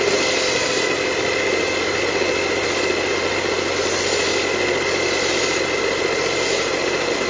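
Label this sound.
belt sander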